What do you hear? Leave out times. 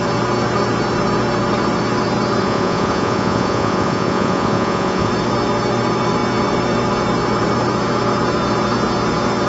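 Steady electrical mains hum with a buzzy stack of overtones, unchanging.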